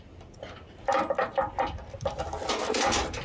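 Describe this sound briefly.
Heavy steel transport chain clanking and rattling in irregular bursts as it is pulled by hand and threaded through a D-ring on a trailer deck to chain down a load.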